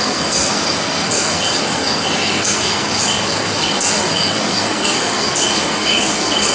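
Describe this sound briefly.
Crickets and other insects chirping at dusk.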